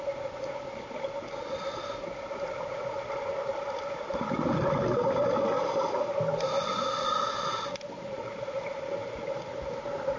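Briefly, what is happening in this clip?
Scuba diver's regulator breathing heard underwater.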